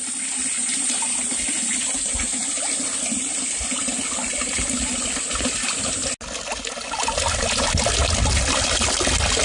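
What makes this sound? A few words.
spring water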